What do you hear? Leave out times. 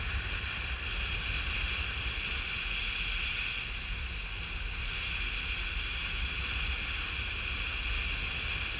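Motorcycle cruising at steady speed: wind rushing over the camera and a continuous engine drone, with no change in pace.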